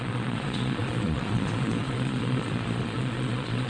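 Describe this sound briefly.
A steady low mechanical hum runs throughout.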